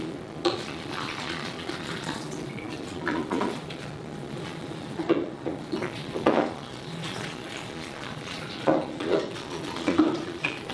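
Light knocks and clinks of plant pots being handled and set down on shelves, about a dozen scattered through, over a low steady hum.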